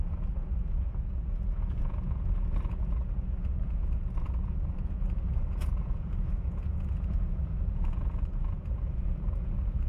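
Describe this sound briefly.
A vehicle driving along a gravel road, heard from inside: a steady low rumble of tyres and engine, with occasional small clicks and rattles.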